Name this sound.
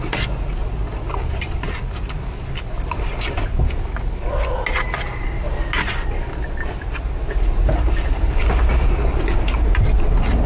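rooster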